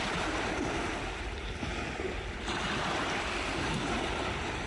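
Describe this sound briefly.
Surf breaking on a beach.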